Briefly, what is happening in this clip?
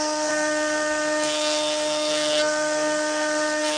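An electric power tool's motor running steadily while it works wood.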